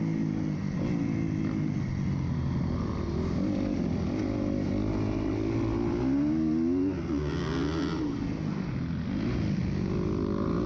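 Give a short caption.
2012 Kawasaki KX250F's four-stroke single-cylinder engine revving hard from on board, its pitch climbing and falling again and again as it shifts through the gears.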